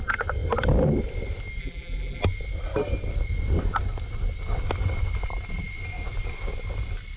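Muffled underwater sound picked up by a submerged camera: a steady low rumble with scattered sharp clicks and knocks, and a faint steady high whine. There is a louder rushing swell about a second in.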